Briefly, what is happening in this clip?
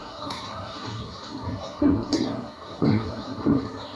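Sharp clicks and knocks of hands and tools working a screw into a wine bottle's cork.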